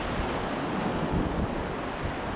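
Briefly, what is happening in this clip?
Whitewater rapids rushing steadily, with wind and water buffeting the microphone in a low, uneven rumble.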